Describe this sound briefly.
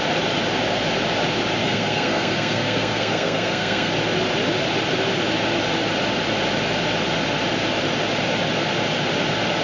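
Steady cabin noise inside a Boeing 777-300 rolling on the ground: an even rush of engine and air-conditioning noise with a low hum underneath, holding at one level without spooling up.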